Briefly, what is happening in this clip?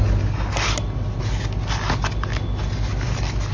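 Handling noise from ingredients and a cardboard egg carton being picked up.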